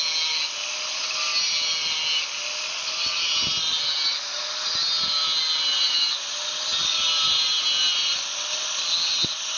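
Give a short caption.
Electric angle grinder running, its cutting disc grinding down the pulser bump on a Yamaha Mio's magneto flywheel rotor, metal on metal. The high grinding note rises and falls in repeated passes as the disc is pressed in and eased off. The bump is being cut back to change the ignition timing to suit a Shogun CDI.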